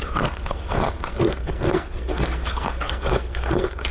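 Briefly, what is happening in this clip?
Close-up crunching and chewing of hard, sugary amber candy chunks.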